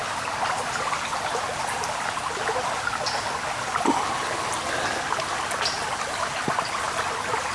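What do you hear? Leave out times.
Shallow water running and trickling over rocks.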